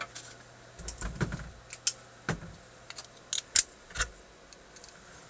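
Small irregular metallic clicks and taps, with a few duller knocks, from hands and a tool working in a metal tube-amplifier chassis, over a steady low hum.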